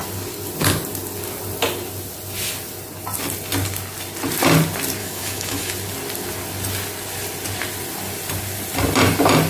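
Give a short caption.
A folded dosa sizzling on a hot tawa while a spatula presses it flat and scrapes against the pan in short runs of strokes several times, so that it roasts crisp.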